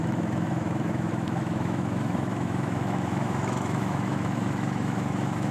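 Small boat engine running steadily as the wooden boat motors along the river, getting a little louder near the end.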